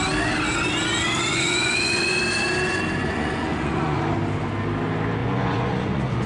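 Formula Student race car accelerating on track. Its drive gives a rising whine that climbs until about three seconds in, then levels off and fades.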